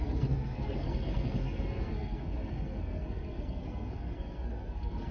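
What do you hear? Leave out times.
Scania K230UB Omnilink bus under way, heard from inside the saloon: its rough-sounding 9-litre five-cylinder engine and ZF Ecomat automatic gearbox running steadily, over low road and body rumble.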